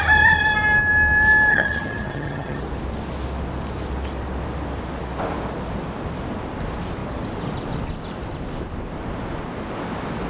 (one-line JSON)
{"title": "Les Aspres, France - Les Aspres, le coq", "date": "2014-02-13 16:40:00", "description": "Près d'une rivière on entend un coq qui chante, Zoom H6, micros Neumann", "latitude": "48.69", "longitude": "0.59", "altitude": "246", "timezone": "Europe/Paris"}